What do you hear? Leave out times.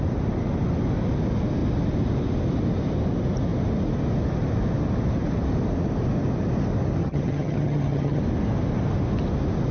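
A deep, steady rushing of fast, turbulent river water, even and unbroken throughout.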